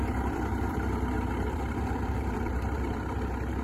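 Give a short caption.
Fordson N tractor's four-cylinder side-valve engine running steadily under load while pulling a plough, growing slowly fainter as it moves away.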